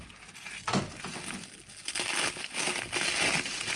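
Plastic bubble wrap crinkling and rustling as it is handled and unwrapped by hand, with a sharp crackle about a second in and busier, louder crinkling in the second half.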